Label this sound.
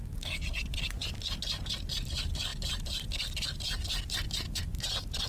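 utensil scraping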